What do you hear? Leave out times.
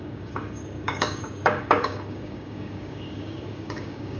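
Metal spoon clinking and scraping against a cut-glass bowl while mixing chicken strips in a soy sauce, vinegar and cornflour marinade: a few sharp clinks.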